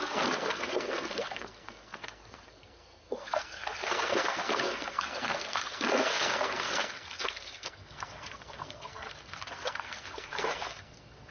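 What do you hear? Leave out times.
Shallow water splashing and trickling in irregular bursts.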